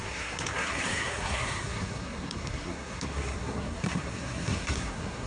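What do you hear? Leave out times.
Inline skate wheels rolling on a concrete court with a low rumble.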